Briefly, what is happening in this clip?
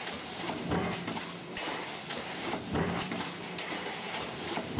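Power press running a progressive die that stamps and forms pole clamps from metal strip.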